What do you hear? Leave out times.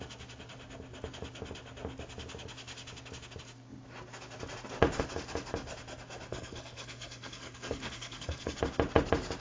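Paintbrush bristles scrubbing over coloured pencil on paper in quick, scratchy back-and-forth strokes, blending the pencil layers.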